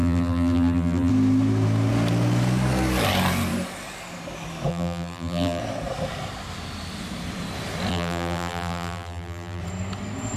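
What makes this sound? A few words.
car engine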